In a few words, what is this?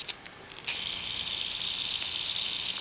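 hiss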